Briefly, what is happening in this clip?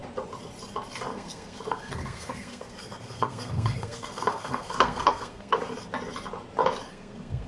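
A fork beating thick batter in a bowl: steady scraping and stirring, with irregular sharp clinks of the fork against the bowl.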